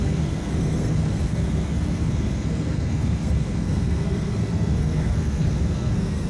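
Liebherr R950 high-reach demolition excavator running steadily, a constant low engine rumble as its boom presses against a steel chimney.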